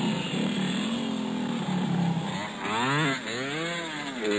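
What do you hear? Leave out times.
Trail motorcycle engines running and being revved.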